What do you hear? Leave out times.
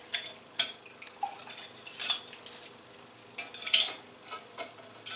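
Tin cans and a hard, resin-stabilised pine cone clinking and knocking together as the cone is rinsed in acetone. The knocks are short and come irregularly, about a dozen of them, with quiet between.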